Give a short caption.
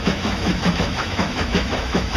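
Pontoon boat under way at slow speed on an electric outboard: a steady, dense rattling rumble of water slapping the hulls and the craft vibrating, with a thin steady high tone running through it.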